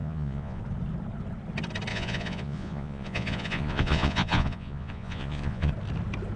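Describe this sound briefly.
Water washing along the hull of a small one-man boat as it moves across the river, with wind on the microphone.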